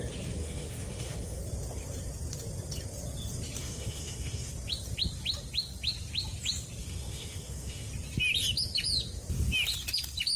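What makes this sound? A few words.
bird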